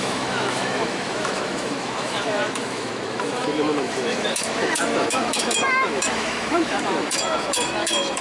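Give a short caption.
Metal spatulas scraping and tapping on the steel cold plate of a rolled ice cream machine as the frozen ice cream layer is scored.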